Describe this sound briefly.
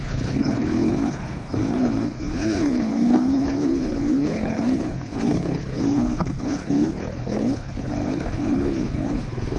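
Enduro dirt bike engine, heard from on board, revving up and down continually as the throttle is worked over a rough, muddy dirt track.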